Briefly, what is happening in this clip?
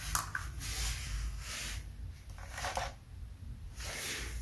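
Battery-tester clamp leads and cables being handled.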